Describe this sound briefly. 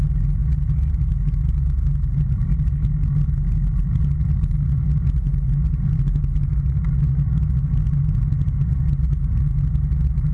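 Wind rush and road rumble on a bicycle-mounted action camera while riding: a steady low rumble.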